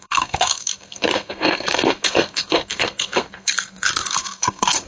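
Close-miked crunching and chewing of crispy fried broad beans, a quick irregular run of brittle crunches that keeps on through the bite.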